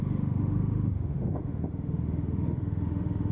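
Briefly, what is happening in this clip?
Single-cylinder engine of a Bajaj Pulsar NS200 motorcycle running steadily at low speed while riding, with a heavy low rumble throughout.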